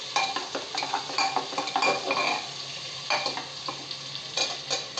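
Steel spoon stirring onions frying in oil in an aluminium pressure cooker, clinking and scraping against the pot over a sizzle. The stirring strokes come in two runs and stop shortly before the end, leaving the sizzle alone.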